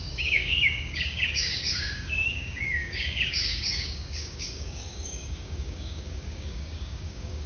Brajani, Kastav, Blackird-forest
Blackbirds, cuckoo...
rec setup: X/Y Senhaiser mics via Marantz professional solid state recorder PMD660 @ 48000KHz, 16Bit
22 May 2003, 19:14